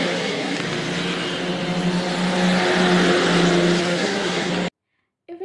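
Road traffic: a car's engine and tyres passing close by. The sound grows to its loudest about two and a half to three and a half seconds in, then cuts off suddenly.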